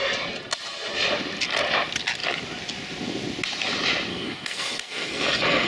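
Shotguns firing at driven partridges: a run of sharp reports spread unevenly through the stretch, some in quick pairs, the loudest about a third of the way in, over a steady rush of background noise.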